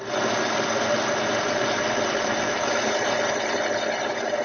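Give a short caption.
Boxford lathe running under power, turning a steel bar, with a steady tone over the machine noise.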